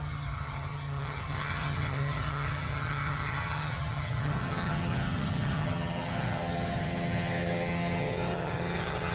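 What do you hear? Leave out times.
Can-Am ATV engine run hard at high revs while its tyres churn through mud.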